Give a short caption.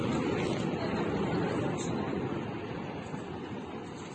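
A large explosion.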